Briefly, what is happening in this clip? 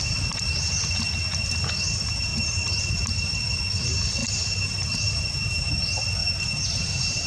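Insects droning steadily at two high pitches.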